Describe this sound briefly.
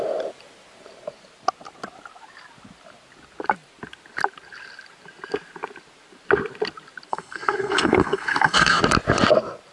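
Muffled underwater water noise picked up through a camera housing during a spearfishing dive.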